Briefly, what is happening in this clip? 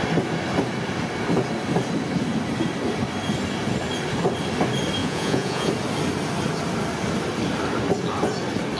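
Passenger coaches of an ÖBB train rolling past at close range, the wheels giving an uneven run of clicks over the rail joints.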